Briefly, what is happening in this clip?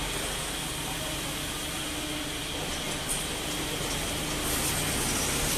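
Steady running noise of a waste-paper baling plant: the horizontal hydraulic baler and its machinery humming.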